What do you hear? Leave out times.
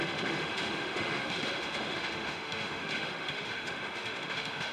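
Towed DR1A diesel-train cars rolling away along the track, wheels clicking over the rail joints with a thin high ringing, the sound fading steadily as the train recedes.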